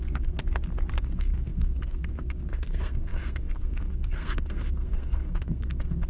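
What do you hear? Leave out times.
Many small clicks and scratches of food packaging and utensils being handled, over a steady low hum.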